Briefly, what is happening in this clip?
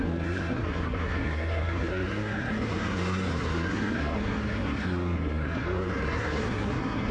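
Can-Am Renegade ATV's V-twin engine running under way, its revs rising and falling again and again as the throttle is opened and eased off.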